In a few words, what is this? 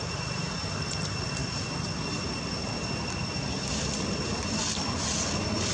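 ambient noise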